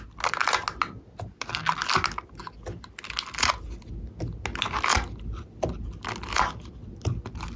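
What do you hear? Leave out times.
Hands pressing slime and soft clay out of thin plastic cell trays.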